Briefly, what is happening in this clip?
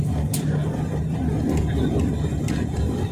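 Airliner cabin noise in flight on the approach: the steady low roar of jet engines and airflow, with a constant low hum underneath and a few faint clicks.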